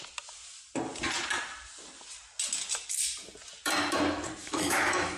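Metal clinks and rattles of lock cylinders and locksmith tools being handled on a workbench, in several short bouts with sharp clicks.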